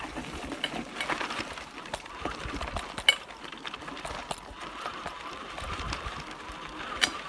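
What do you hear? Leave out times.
Electric wheelchair trike riding over a rough gravel-and-dirt track: its solid tyres crunch and the frame rattles, with a faint steady whine. Loudest just after it comes onto the gravel, with a couple of sharp knocks from bumps later on.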